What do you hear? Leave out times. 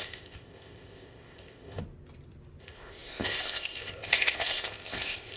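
Hot Wheels die-cast toy cars clattering down a plastic track and landing, heard as a series of sharp clicks and rattles.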